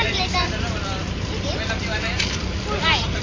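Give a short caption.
Bus engine running with a steady low drone, heard from inside the passenger cabin, with faint voices of other passengers now and then.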